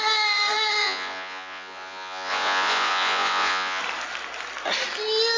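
Young child crying: a long, high, steady wail in the first second, a breathy, noisy stretch in the middle, and another long wail starting near the end.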